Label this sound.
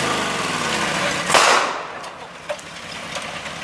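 jeep engine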